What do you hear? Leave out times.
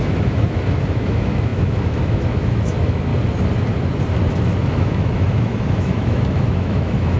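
Steady low rumble of engines and rushing air heard inside the cabin of an Airbus A319 airliner on final approach with its flaps down.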